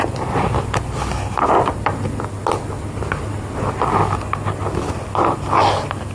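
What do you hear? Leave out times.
Small plastic toy pieces being handled and pressed together on a tabletop: scattered clicks, taps and scrapes, with a few louder clusters of rubbing.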